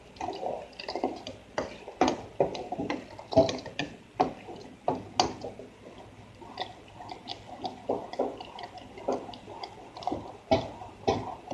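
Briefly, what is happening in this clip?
Hot chocolate stirred in a small aluminium pot with a long black utensil: liquid swishing.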